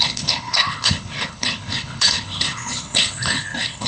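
A metal spoon clinking and scraping against a glass bowl while stirring thick chocolate batter: a quick, irregular run of light ticks, with one sharper click near the end.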